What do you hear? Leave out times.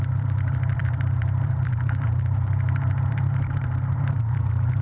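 Motorcycle engine running under way, heard from the handlebars.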